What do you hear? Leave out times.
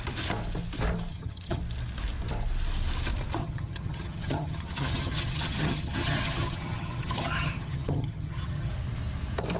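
Cardboard packaging being handled: an inner carton scraped and slid out of an outer box, with irregular rustles, scrapes and small knocks over a steady low rumble.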